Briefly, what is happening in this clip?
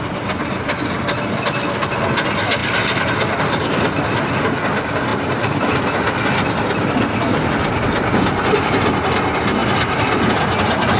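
Steam travelling crane running slowly along the rails towards the listener, its wheels rumbling and clicking over the track and growing louder as it nears.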